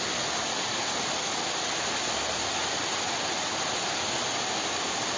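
Heavy hail and rain pelting down on a street and parked cars: a dense, steady hiss that cuts off abruptly at the end.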